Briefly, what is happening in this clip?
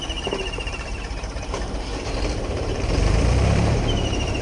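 Tractor engine running steadily under load, driving a water pump.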